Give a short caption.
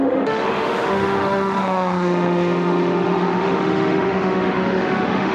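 Aston Martin V12 Zagato V12 engines running on a race circuit.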